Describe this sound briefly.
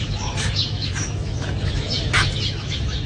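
Small birds chirping repeatedly in short high notes, over a faint steady low hum, with a few soft clicks.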